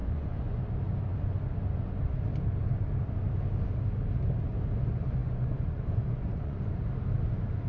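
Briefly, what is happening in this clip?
Steady road noise inside a car cabin at highway speed: a low rumble from the tyres and engine with a constant low hum underneath.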